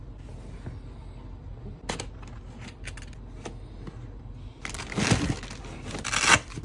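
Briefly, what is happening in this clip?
Unboxing handling sounds: a knock as the camera body is set down on a wooden table.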